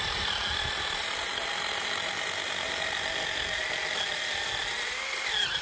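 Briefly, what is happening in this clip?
Small cordless electric chainsaw cutting through a log, its motor and chain whining steadily.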